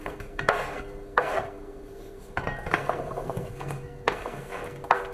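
Wooden spoon scraping chopped onion, garlic and carrot across a plastic cutting board and into a pot, with several short knocks of spoon and board.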